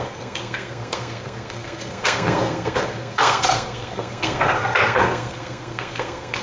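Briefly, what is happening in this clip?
Scattered knocks and clatter of dishes and utensils being handled.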